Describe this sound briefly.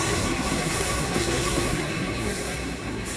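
Double-stacked container freight train passing close by.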